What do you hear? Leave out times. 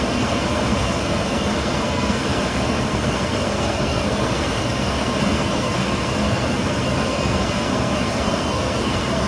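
Steady whoosh of a Skoda Fabia's cabin heater blower, with the 1.0-litre three-cylinder engine idling underneath. With the blower on at idle the coolant temperature falls, which the owner puts down to a poor thermostat.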